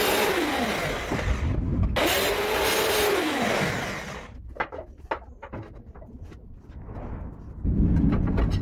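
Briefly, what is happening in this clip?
A trowel scraping and spreading tile mortar over a concrete floor in short, irregular strokes.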